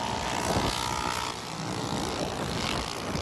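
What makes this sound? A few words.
kart engine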